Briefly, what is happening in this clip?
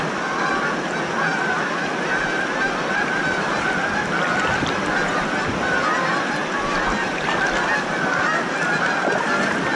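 A flock of Canada geese honking continuously as they fly, many calls overlapping, over the steady rush of swift river water.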